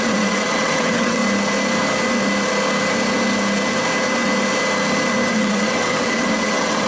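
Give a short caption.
Triton TSPST450 belt sander running steadily with an 80-grit belt.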